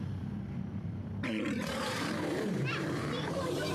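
Children growling and shrieking without words, breaking out suddenly about one and a half seconds in over a low steady hum.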